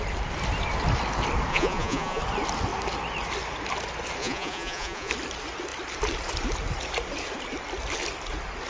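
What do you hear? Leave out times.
Small waves lapping at the lake's edge: a steady, irregular gurgling and splashing of water.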